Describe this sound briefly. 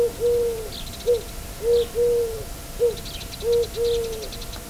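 A dove cooing.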